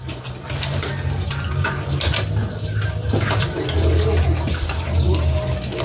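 Piglets slurping and smacking wet feed, a watery mash of feed and water, from a steel basin, with a few small clicks.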